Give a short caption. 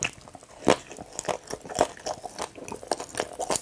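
Close-miked eating sounds: a person biting into and chewing blue space jelly balls, with many sharp crunchy bite clicks and wet chewing.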